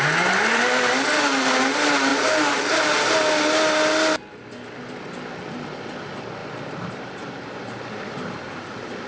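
Countertop blender puréeing tomatoes, onion, jalapeño and garlic in broth into salsa: the motor spins up with a rising whine, then runs loud and steady. About halfway through, the sound drops suddenly to a quieter, even rushing.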